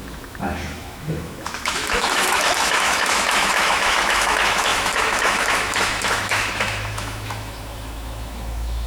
Sudeikiai, Lithuania, poetry readings heard inside the church
poets reading their poetry in the churchyard, I recorded it as heard inside the church